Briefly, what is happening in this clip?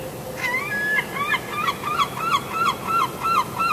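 A gull calling.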